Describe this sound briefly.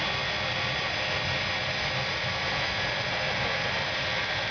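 Jet engine of a jet-powered 1957 Chevy semi truck running steadily: a loud rush with a high whine over it.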